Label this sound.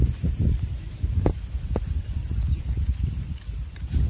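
insect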